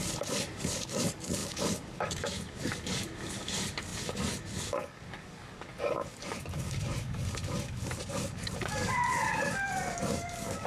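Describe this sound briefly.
Stone roller rubbed back and forth on a stone grinding slab, grinding spices into a wet paste: a rhythmic grating scrape, stroke after stroke.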